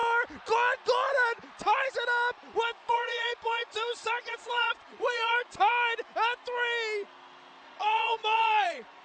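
Hockey play-by-play announcer shouting excitedly after a goal: a string of short, high-pitched cries, his voice strained well above normal speaking pitch.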